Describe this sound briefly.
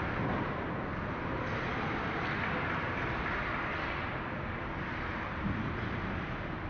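Ice hockey rink game noise: a steady, loud rumbling hiss.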